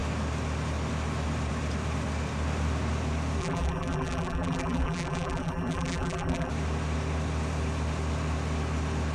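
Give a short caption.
Farm tractor's diesel engine running steadily under load, a loud, even drone.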